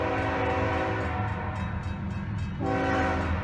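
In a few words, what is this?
train horn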